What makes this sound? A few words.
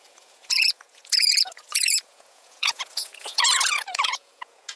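sieve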